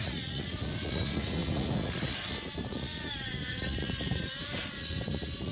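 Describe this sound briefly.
Nitro-engined TSA Infusion 600N RC helicopter in flight: its engine and rotor hum rise and fall in pitch again and again as it manoeuvres.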